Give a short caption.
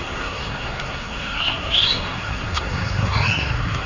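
Small birds chirping.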